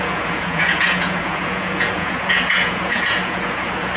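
Small metal parts of a balance bike's rear wheel axle clinking as they are handled and fitted by hand: about six sharp clicks, mostly in close pairs, over a steady low hum.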